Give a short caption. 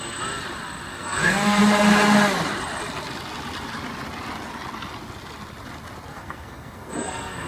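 Electric motors of a radio-controlled A-12 Blackbird model, whining as the throttle is blipped up and down during a taxi test.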